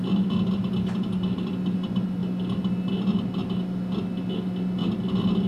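NeXT Cube computer running with a steady hum while it loads after login, with irregular runs of fast, scratchy clicking from its hard disk at work.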